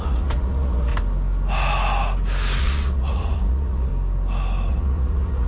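Semi truck's diesel engine idling steadily, with a few short hissing, scraping noises over it in the middle.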